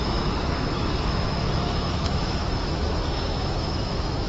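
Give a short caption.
Insects calling in one steady, unbroken high-pitched drone, over a constant low rumble.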